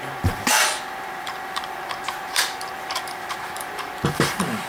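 A Logitech G502 gaming mouse and its small plastic parts being handled on a table: scattered clicks and light knocks, a short rustle near the start, and one sharp click about halfway through.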